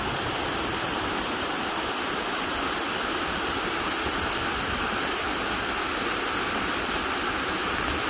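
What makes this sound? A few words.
waterfall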